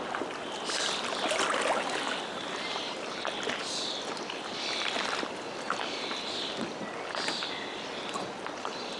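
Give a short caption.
Shallow lake water splashing and lapping around people wading in it, in a series of short splashes, with scattered small clicks and knocks.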